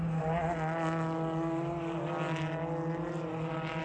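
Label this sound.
race car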